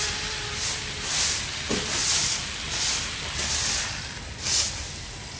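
Handheld trigger spray bottle spraying a plant: a short hiss with each squeeze of the trigger, repeated about once every three-quarters of a second.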